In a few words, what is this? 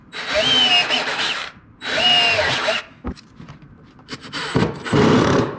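power drill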